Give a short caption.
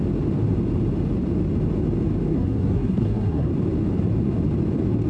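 Steady, deep cabin noise inside a Boeing 737-800 airliner in flight on approach, the hum of its CFM56-7B turbofan engines and the rush of air over the fuselage, even and unchanging throughout.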